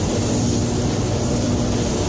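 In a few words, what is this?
spray gun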